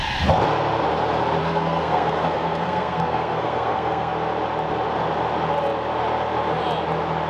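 Supercar engine running at a loud, steady idle in a concrete garage, after a sharp surge about half a second in.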